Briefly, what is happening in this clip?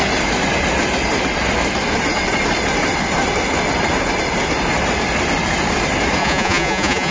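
Freight train wagons rolling past close by: a loud, steady rumble of wheels and bogies running on the rails.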